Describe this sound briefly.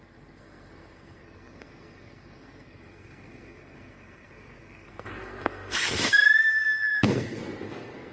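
Whistle rocket motor burning STRIKE whistle fuel while lifting a payload of almost a kilo.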